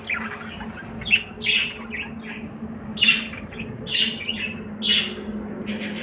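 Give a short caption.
A flock of budgerigars chattering, with many short, high chirps and squawks throughout.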